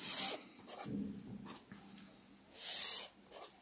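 Felt-tip marker drawing long straight lines on notebook paper: several separate, faint scratchy strokes of about half a second each.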